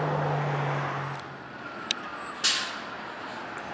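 A road vehicle's engine running, its steady hum fading after about a second and a half. There is a single tick about two seconds in and a short hiss just before three seconds.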